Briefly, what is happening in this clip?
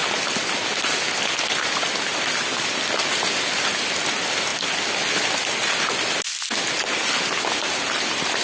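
Steady rain falling on leaf litter and wet ground: a constant hiss with many scattered sharp drop ticks.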